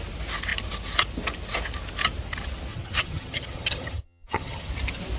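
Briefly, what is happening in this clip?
Thin bamboo strips being scraped and whittled with a knife: irregular short scrapes with small clicks and taps as the strips are handled, over a low steady hum.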